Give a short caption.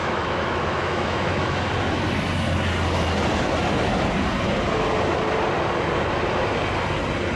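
John Deere 7830 tractor's six-cylinder diesel engine running steadily under load while ploughing, heard as a continuous drone.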